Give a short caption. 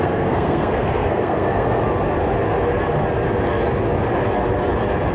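Several tunnel-hull racing powerboats' outboard engines running at full throttle as they launch from a standing dock start and race away.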